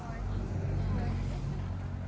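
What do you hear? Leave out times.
Small step-through motorcycle engine idling steadily close by, with road traffic going past.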